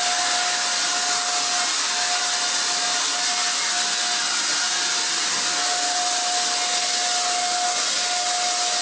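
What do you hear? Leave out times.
Wagner 150 electric paint sprayer running without a break while spraying screen paint: a steady motor whine under a loud hiss of air and paint.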